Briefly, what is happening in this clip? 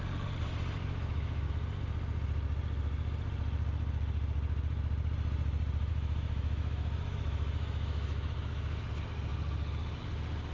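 2018 Hyosung GT250R's 250 cc V-twin running on its stock exhaust.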